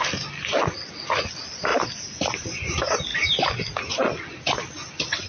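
Footsteps on a wet dirt track through grass, about two steps a second, over a steady high-pitched drone of insects.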